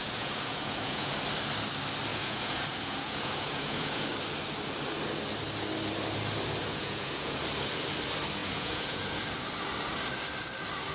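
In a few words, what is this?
ambulance siren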